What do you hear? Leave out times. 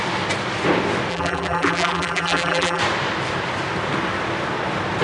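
Tennis balls struck by racquets and bouncing on a clay court during a rally.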